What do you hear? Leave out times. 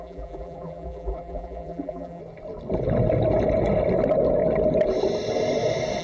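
A diver's scuba regulator breathing underwater.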